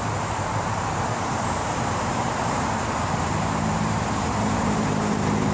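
Steady road-traffic rumble and hiss, with a vehicle's engine hum growing louder in the last couple of seconds.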